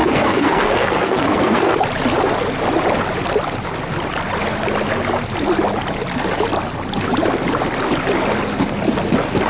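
Lake water splashing and lapping in the shallows while a hooked bass is landed, the splashing busiest in the first couple of seconds, over a steady hiss of wind and small waves.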